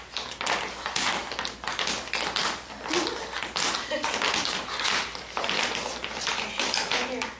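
Young children's tap shoes clicking irregularly on a wooden floor as they walk, several taps a second.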